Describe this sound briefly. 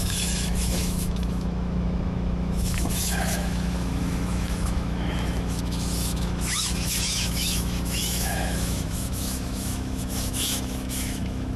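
A jet washer running in the background: a steady motor hum that shifts pitch a couple of times, with hissing bursts of spray that come and go.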